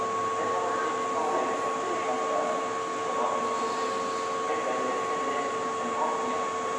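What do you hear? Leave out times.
Steady whirring hum with two constant whining tones from the idling on-board equipment of a stopped Keihan limited express electric train standing at the platform, with faint voices of people waiting.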